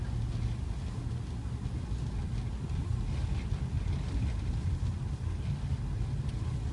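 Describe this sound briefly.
Toyota RAV4 driving along a snow-covered road, heard from inside the cabin: a steady low rumble of engine and road noise.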